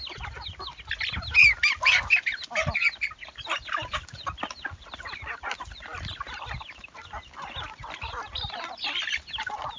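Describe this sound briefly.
A flock of young chickens clucking and calling over one another while they peck at feed, a dense, continuous jumble of short overlapping calls.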